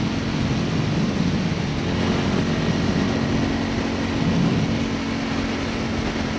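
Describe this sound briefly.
Aprilia Tuono motorcycle engine running under way at road speed, with wind rushing over the camera.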